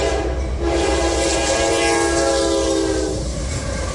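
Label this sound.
freight train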